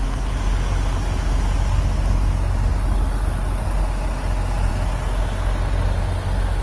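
Diesel semi-truck engines running, a steady low rumble.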